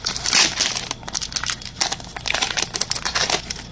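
Crinkling of a hockey card pack's wrapper being handled and torn open, in a string of short rustles, the loudest about half a second in.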